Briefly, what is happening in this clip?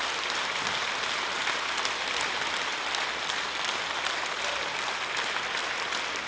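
Audience applauding.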